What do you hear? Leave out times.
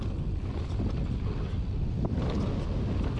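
Wind buffeting the microphone over the rumble of mountain bike tyres rolling fast on a dry dirt trail, with scattered sharp clacks and rattles from the bike as it goes over bumps and jumps.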